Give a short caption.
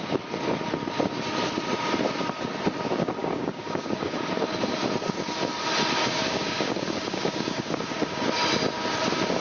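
Union Pacific diesel locomotive leading an autorack freight train as it approaches and passes.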